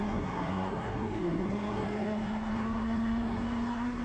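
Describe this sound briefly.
Peugeot 106 S16's 1.6-litre 16-valve four-cylinder engine, heard from inside the cabin while driven hard on a rally stage, pulling up through the gears with a short drop in pitch at each shift.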